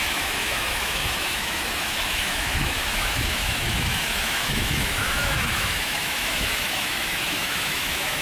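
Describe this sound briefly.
Ornamental fountain running: a steady rush of water from the fountain jets and the water cascading down tiered stone steps.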